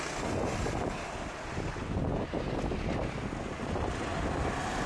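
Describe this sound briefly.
Engines of several Sodi RT8 rental karts running around the circuit, single-cylinder four-stroke engines buzzing continuously, with several pass-bys swelling in pitch and loudness as karts come by and fade away.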